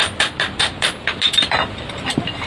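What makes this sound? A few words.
hammer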